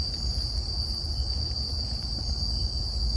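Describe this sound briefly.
Night insects keep up a steady, high-pitched drone.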